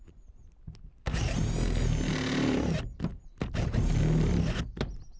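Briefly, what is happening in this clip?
Cordless drill with a conical step drill bit cutting a hole through painted sheet-metal roof panel. It runs in several bursts with short pauses between them, its motor whine rising and falling as the trigger is pressed and eased.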